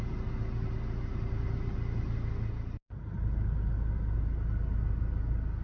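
Steady low rumble of a car driving on a dirt road, heard from inside the cabin. The sound drops out for a moment about two and a half seconds in and comes back louder.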